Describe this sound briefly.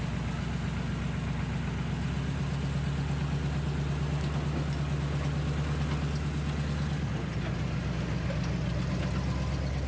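A 4x4 tow truck's engine running steadily at low speed as it crawls along a dirt trail towing a disabled Ford Bronco, its engine note shifting slightly a couple of times.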